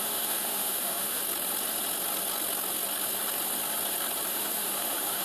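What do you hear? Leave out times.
Milling machine spindle running steadily while a small end mill cuts a shallow pocket in aluminium plate.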